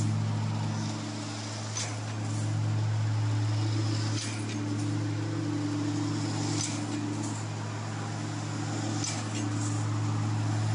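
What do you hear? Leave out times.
Automatic wire straightening and cutting machine running.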